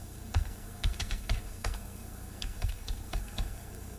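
Typing on a computer keyboard: irregular key clicks, a few a second, over a faint low hum.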